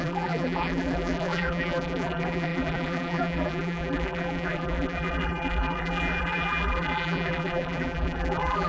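Busy city street traffic: a steady hum of vehicle engines and road noise, with passers-by talking. Past the middle, one vehicle horn sounds a long, steady blast of about three seconds.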